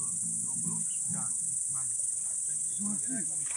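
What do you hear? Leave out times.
Crickets chirring in a steady, continuous high-pitched hiss, with faint distant voices underneath.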